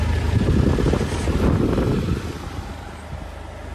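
Low rumble of a car moving on the road, with wind buffeting the microphone, rougher and louder for the first couple of seconds before easing.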